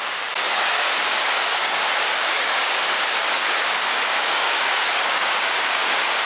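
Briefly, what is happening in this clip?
Steady rush of water with no pitch or rhythm to it.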